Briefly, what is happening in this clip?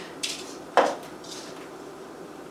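Tangled thin floral wire being pulled and tugged loose by hand, scraping and rustling.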